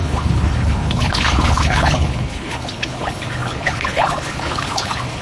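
Rainwater trickling and dribbling into a rain-swollen pond, with scattered small drips and splashes. A low rumble underneath fades out about one and a half seconds in.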